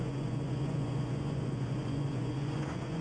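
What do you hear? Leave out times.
DJI Phantom quadcopter's electric motors and propellers whirring steadily in flight, the pitch wavering as the motor speeds keep adjusting.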